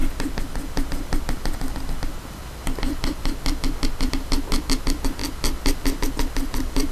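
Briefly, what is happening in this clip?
A white pencil scratching on paper in rapid, repeated shading strokes, with a couple of short pauses.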